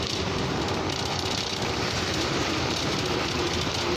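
Steady engine and road noise of a moving vehicle, heard while riding in it.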